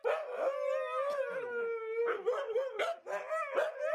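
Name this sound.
dog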